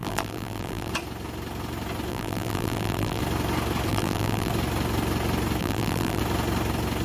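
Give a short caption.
Lorry engine idling steadily.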